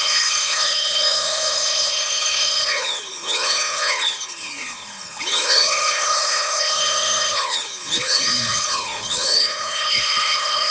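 Canless Air O2 Hurricane cordless electric air duster running its fan motor with a loud high whine, switched off and on several times: the pitch falls away each time it is released and climbs back up each time it is pressed again, with two short blips between longer runs.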